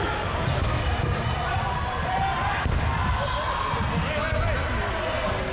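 Dodgeballs being thrown and thudding and bouncing on a hardwood gym floor, many scattered hits, under the shouts and chatter of players in a large gym hall.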